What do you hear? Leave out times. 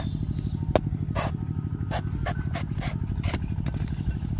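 Small birds chirping in short falling calls over a steady low motor-like hum.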